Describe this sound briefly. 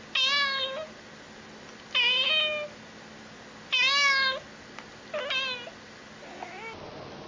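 Grey tabby cat meowing repeatedly.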